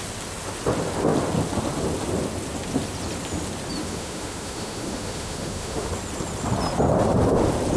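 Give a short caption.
Thunder rolling over steady rain.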